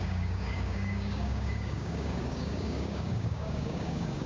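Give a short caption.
An engine running steadily nearby, a continuous low rumble.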